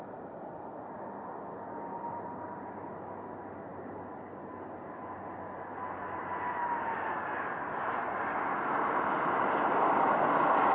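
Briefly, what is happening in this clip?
Airbus A330 jet engines whining and rushing as the airliner lands, with a steady high whine that dips slightly after touchdown.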